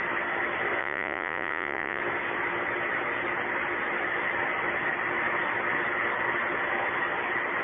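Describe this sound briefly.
Steady, even hiss with a faint low hum underneath and no distinct events: the background noise of a security camera's audio recording.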